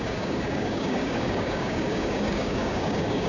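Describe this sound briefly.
A coal train's hopper cars rolling past on the rails: a steady, loud rumble and clatter of wheels over track joints, with a faint thin ringing tone over it.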